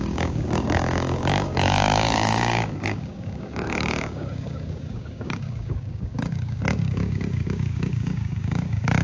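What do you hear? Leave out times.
200 cc off-road motorcycle engines running on a dirt track, the engine of the bike carrying the camera loudest. The engine pitch rises and falls repeatedly as the rider opens and closes the throttle.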